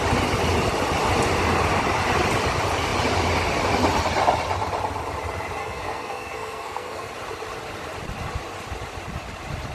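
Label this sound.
train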